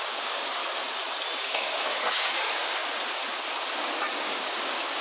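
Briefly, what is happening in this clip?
Loud, steady hissing noise of a hot-forging press cell's machinery, with a few brief knocks and two short louder swells.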